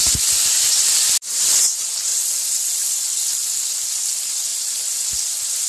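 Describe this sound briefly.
Yakhni (mutton stock) poured into hot oil with fried onions and tomatoes in a metal pot, hissing and sizzling steadily as it hits the oil.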